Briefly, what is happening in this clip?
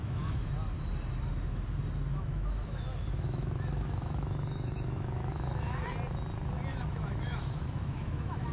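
Busy city street with a steady rumble of motorbikes and cars, people's voices close by and a few short high-pitched tones.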